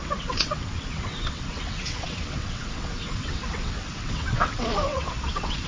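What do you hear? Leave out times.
Small flock of chickens foraging.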